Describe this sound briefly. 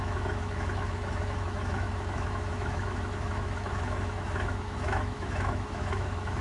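Heavy diesel engine idling steadily.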